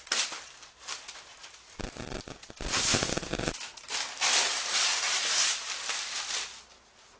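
Masking paper and masking tape being peeled off a freshly painted car's front end: crackling and crumpling of paper, with a few small snaps at first, loudest a little before halfway, then a softer rustle that stops about a second and a half before the end.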